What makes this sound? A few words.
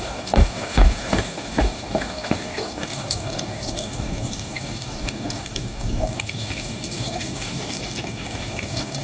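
water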